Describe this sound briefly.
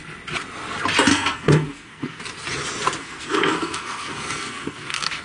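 Cardboard pattern pieces being handled and pressed into a felt-lined wooden case: irregular scraping and rustling of card, with three sharp knocks.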